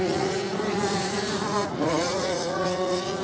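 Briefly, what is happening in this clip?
Several off-road motorcycle engines racing, their pitch rising and falling with throttle and gear changes.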